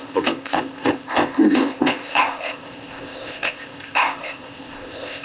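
Close-miked eating sounds: a quick, irregular run of mouth clicks, smacks and slurps, thickest in the first two and a half seconds, with one loud smack a little past four seconds.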